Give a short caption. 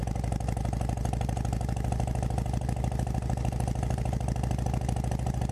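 Harley-Davidson Road King Classic's Twin Cam 88 V-twin engine running through Cycle Shack aftermarket pipes while the bike is ridden.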